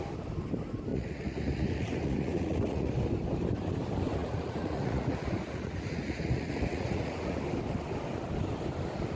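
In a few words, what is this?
ocean waves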